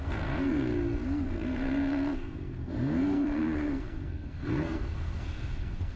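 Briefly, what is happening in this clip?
KTM 450 four-stroke single-cylinder motocross engine revving up and down as the bike is ridden hard around a dirt track, heard close from an onboard camera. The throttle is opened and shut over and over.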